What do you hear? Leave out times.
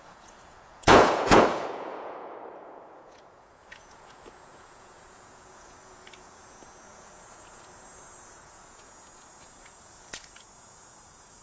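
Snub-nose .357 revolver fired with .38 Special rounds.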